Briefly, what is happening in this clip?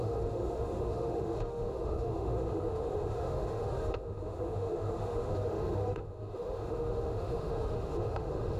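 Wind rushing over the microphone of a handlebar-mounted camera on a moving road bike, with the front tyre rolling on the road, a steady noise.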